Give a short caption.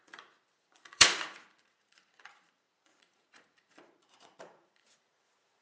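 Parts of a rusty die-cast model car clicking and knocking as it is taken apart by hand: a series of sharp snaps and clacks with pauses between.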